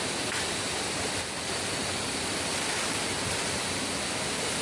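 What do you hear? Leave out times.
Steady rushing noise over a faint, steady high whine.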